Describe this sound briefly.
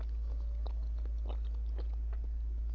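A person biting and chewing thick slices of fatty pork close to the microphone.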